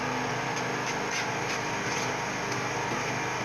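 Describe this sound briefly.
Steady mechanical hum and hiss.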